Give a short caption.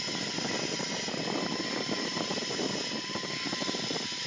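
Small electric motor spinning a wooden wheel on a bolt mandrel with a steady whine, while a steel file held against the turning wood scrapes grooves into its tread.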